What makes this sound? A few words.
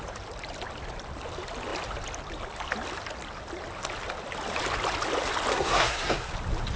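water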